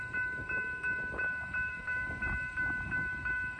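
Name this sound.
crossing bell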